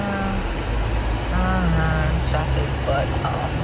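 Low, steady road and engine rumble of a moving car, heard from inside the cabin. A woman's voice comes over it in a few long, drawn-out sounds rather than clear words.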